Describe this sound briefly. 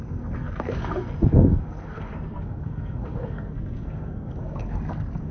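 Shallow water sloshing around the legs of a person wading, over a steady low rumble on the microphone.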